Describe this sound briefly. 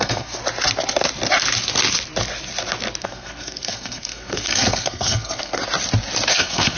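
A 2019-20 Panini Prizm NBA blaster box being torn open by hand: its cardboard and wrapping crinkle and tear in several bursts.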